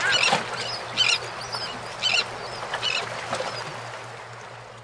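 Water birds calling again and again in short squawking calls over a steady hiss, slowly fading out near the end.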